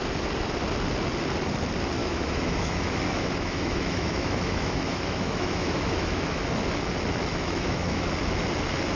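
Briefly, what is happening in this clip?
Paramotor's backpack engine and caged propeller running at a steady throttle in flight, a constant drone mixed with wind rushing over the microphone.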